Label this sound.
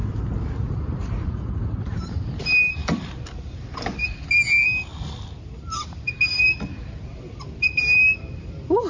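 exercise machine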